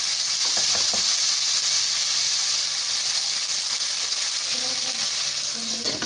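Stuffed green chillies frying in a wok of hot oil with a little added water: a steady, loud sizzle. A few clicks come near the end as the sizzle quietens.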